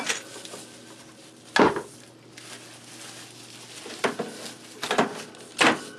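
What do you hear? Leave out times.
Unpacking noise from a cardboard box and plastic packaging.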